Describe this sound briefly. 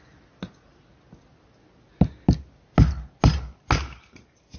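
Splitting a short log for firewood by batoning.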